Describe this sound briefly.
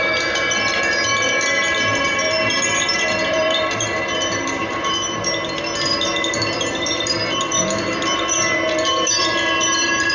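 Handheld tuned wind chimes of the Koshi and Zaphir kind tinkling continuously over held drone tones.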